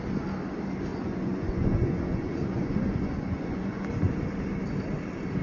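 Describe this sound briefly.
Vande Bharat Express electric multiple-unit train passing close by: a loud, steady rumble of its coaches' wheels on the rails.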